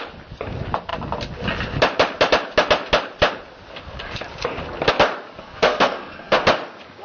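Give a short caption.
Handgun shots fired in fast strings of several shots each, with short pauses between strings, during a timed practical pistol stage.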